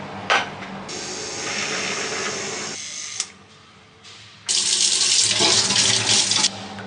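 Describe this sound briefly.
Liquid being poured into a mug and pitcher: a few sharp clinks of glass or ceramic.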